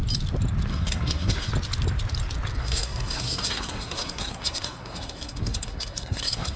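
Metal climbing hardware, carabiners and rope devices, clinking and jangling in many quick irregular clicks, over a constant low rumble of wind on the microphone.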